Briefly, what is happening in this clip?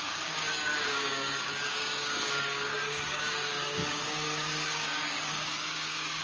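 Handheld electric power tool running steadily against the rusty metal of a tricycle sidecar, a scraping hiss over the motor's hum as it cleans off rust.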